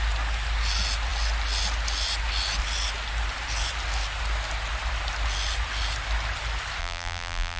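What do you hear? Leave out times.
Steady rain-like hiss over a deep rumble.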